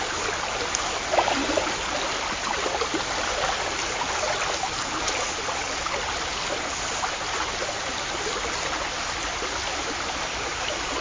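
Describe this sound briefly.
Shallow stream trickling steadily over rocks.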